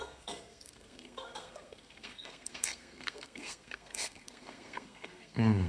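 A person eating spaghetti: chewing and mouth smacks with small clicks of a metal fork against a plate. About five seconds in comes one loud, short 'mmm' that falls in pitch.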